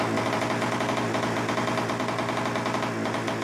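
Puch Magnum X moped's two-stroke single-cylinder engine running with a fast, even firing beat, on a cold start after years of not running.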